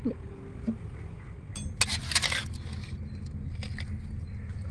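A metal serving spoon clinking and scraping against a steel pot, loudest about one and a half seconds in, with a smaller clink near the end, over a steady low rumble of outdoor background noise.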